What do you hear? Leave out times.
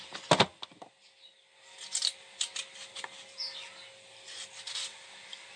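Knife cutting raw peeled potato into chunks held over a bowl.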